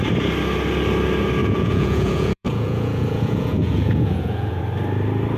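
Motorbike engine running steadily while riding, with wind rumbling on the microphone. The sound cuts out for a split second about two and a half seconds in.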